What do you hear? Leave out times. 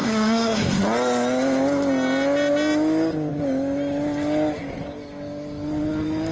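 Rally car engine revving hard, its pitch climbing and dropping back again and again as it changes gear.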